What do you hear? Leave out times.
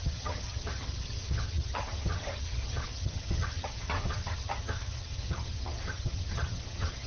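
Chef's knife slicing through a chorizo log into rings on a wooden cutting board: a quick, irregular run of knocks.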